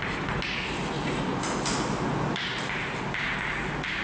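Chalk writing on a blackboard: quick taps and short scratchy strokes as letters are chalked, several a second, over a steady low hum.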